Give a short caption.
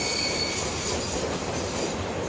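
Freight wagons of a long container train rolling past on a curve: a steady rumble of steel wheels on rail with repeated clicks over rail joints.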